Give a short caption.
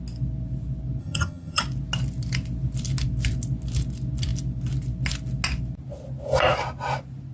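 Metal fork mashing ripe avocado in a glass bowl.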